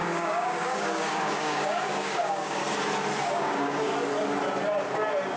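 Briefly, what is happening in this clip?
Several small junior-sedan race cars running hard around a dirt speedway oval, their engines revving and rising and falling in pitch as the pack passes and goes round the bends.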